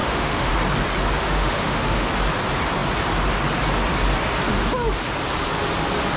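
Waterfall: a loud, steady rush of water falling over rock, with a brief dip about five seconds in.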